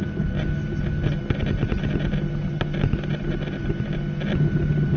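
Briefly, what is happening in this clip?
Cabin noise inside a Boeing 737-700 taxiing: the CFM56 engines' steady low hum at taxi power with a thin constant whine, and scattered light rattles and clicks.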